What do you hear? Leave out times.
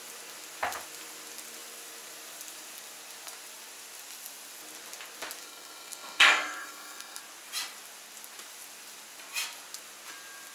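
Bacon, eggs and potatoes sizzling steadily on a Camp Chef FTG600 steel flat-top griddle.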